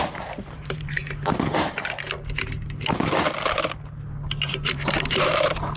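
Loose brass pistol cartridges clinking and rattling as a hand rummages and scoops them from a plastic ammo box, with a few louder sharp knocks among the clicks.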